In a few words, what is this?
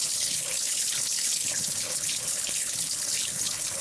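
washing machine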